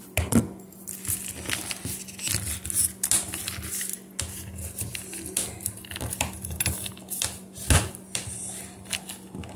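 Plastic mac-and-cheese sauce pouch crinkling and crackling as it is pressed and smoothed against a countertop with fingers and a utensil handle to push the sauce into one corner. A few sharper knocks sound through it, the loudest about eight seconds in.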